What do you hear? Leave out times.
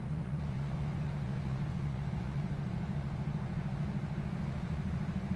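Saloon of a British Rail Class 156 Super Sprinter diesel multiple unit running at speed: a steady low drone from the coach's underfloor six-cylinder Cummins diesel engine and running gear.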